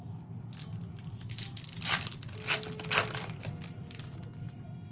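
A Panini Donruss basketball card pack's wrapper being torn open and crinkled in a run of crackling rips, loudest about two to three seconds in.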